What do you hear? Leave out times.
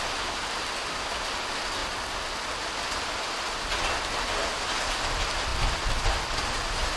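Steady rain hiss as light rain falls on parked cars and wet ground.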